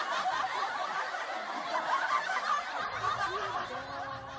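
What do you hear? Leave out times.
Several voices laughing and chattering over one another.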